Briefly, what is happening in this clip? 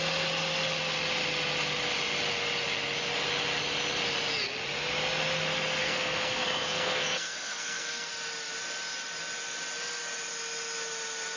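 A bench grinder's wire wheel runs and brushes rust off a metal roller shaft, its pitch sagging briefly under load.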